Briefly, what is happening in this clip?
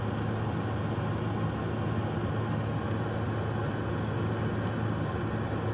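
Steady cockpit noise of a Cessna Citation Mustang's twin turbofans and airflow, a constant drone with a low hum.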